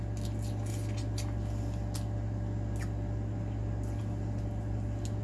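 A person eating shrimp close to the microphone: scattered small wet clicks and smacks of chewing and sucking, over a steady low hum.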